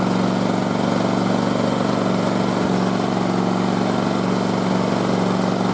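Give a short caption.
Portable generator engines running steadily in economy mode.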